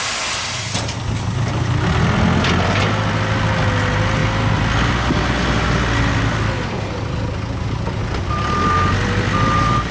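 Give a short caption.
A backhoe loader's diesel engine running as it works a coal pile, its pitch rising and falling with the load.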